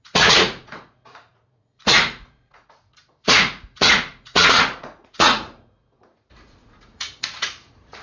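Homemade compressed-air Nerf blaster firing single shots: six sharp pneumatic blasts at irregular intervals, each ending in a short decaying tail. A few lighter clicks follow near the end.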